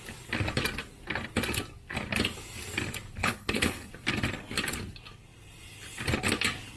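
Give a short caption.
Hand screwdriver driving screws through the pole flange into a floor fan's metal cross base.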